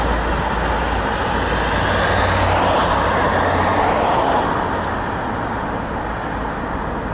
Thats just a quiet night on the bicycle bridge surpassing Åboulevard.
Region Hovedstaden, Danmark, European Union